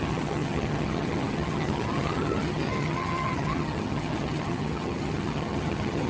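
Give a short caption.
Steady rush of river water flowing over rocks.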